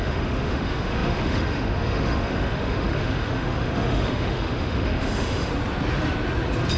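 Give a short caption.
Autorack cars of a Norfolk Southern freight train rolling past close by: a steady noise of steel wheels on rail.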